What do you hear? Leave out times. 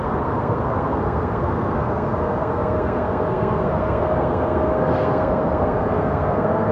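Steady outdoor ambience: an even rushing noise, with a few faint bird chirps.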